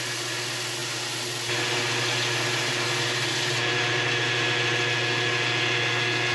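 Bench belt sander running with a steady motor hum while a flat rudder bearing plate is held against the belt, sanding a worn groove flat. The grinding gets louder about one and a half seconds in, and the sound shifts about three and a half seconds in as the belt changes from 80 to 120 grit.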